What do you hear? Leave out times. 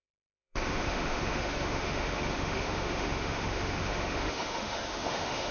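A vehicle engine running under a steady rushing noise, starting suddenly after a moment of silence.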